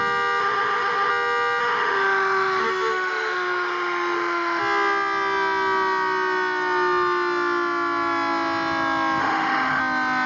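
Two-horn outdoor warning siren sounding a two-note chord, held steady for about two seconds, then slowly falling in pitch as the siren winds down.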